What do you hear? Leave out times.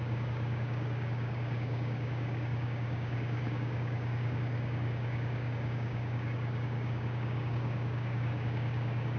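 Fire trucks' diesel engines idling, a steady low drone that does not change.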